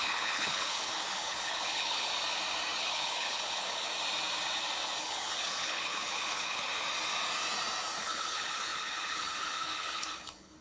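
Heat gun blowing hot air steadily while shrinking heat-shrink tubing over a soldered wire joint; it cuts off about ten and a half seconds in. A single knock near the end.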